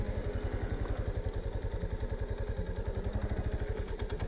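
Yamaha Serow 250's single-cylinder four-stroke engine running steadily at low revs, an even, rapid beat of firing pulses.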